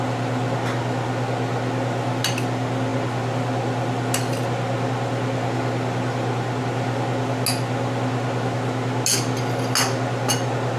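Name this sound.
spoon and bowl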